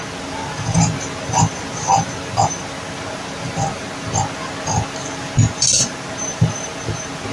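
Tailor's scissors cutting through trouser fabric in a series of short, soft snips, then two sharper clicks just after five and a half seconds in.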